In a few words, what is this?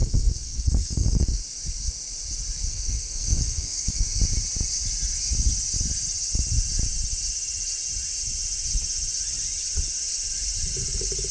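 cicada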